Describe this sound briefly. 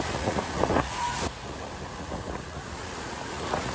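Sea surf washing and breaking on the beach, mixed with wind buffeting the microphone.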